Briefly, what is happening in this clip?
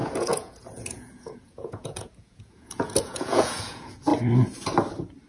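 Hands handling cylindrical battery cells on a wooden table: irregular clicks, taps and scraping as the taped metal tab is worked off one cell and the cells are set down.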